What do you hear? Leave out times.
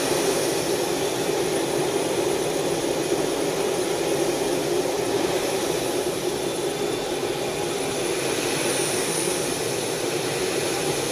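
Steady drone of an F/A-18F Super Hornet's jet engines and airflow heard inside the cockpit in level cruise, with a faint high whine running through it.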